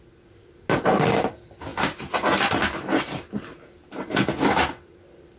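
Hands handling the small metal interchangeable tips of a set of snap ring pliers: rustling and clicking in three bursts, the loudest about half a second in.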